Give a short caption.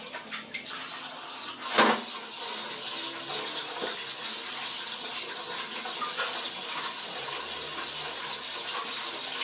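Water splashing and running as faces are rinsed with water scooped from a plastic bucket with a dipper.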